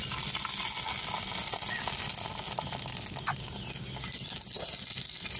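Dosa batter sizzling on a hot miniature griddle as it is poured and spread, a steady hiss with scattered small crackles.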